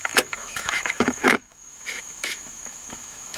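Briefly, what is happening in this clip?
Handling noise of a car's shift boot and plastic console trim being worked up off the shift lever: scattered plastic clicks and rustles.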